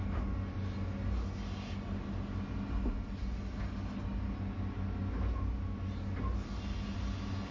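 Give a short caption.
Excavator's diesel engine running steadily with its hydraulics working, heard from inside the cab.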